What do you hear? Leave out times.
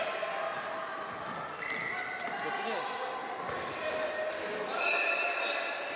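Sounds of a youth indoor football game in a gym: children's voices calling out indistinctly over the thuds of the ball being kicked and bouncing on the wooden floor, with the echo of a large hall.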